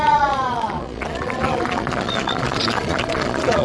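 Scattered hand clapping from a small crowd, with voices murmuring under it, starting about a second in after a man's voice trails off.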